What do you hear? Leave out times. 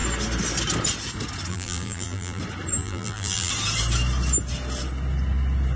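Small crawler bulldozer's diesel engine running while its steel tracks and blade clank and crunch through broken rock.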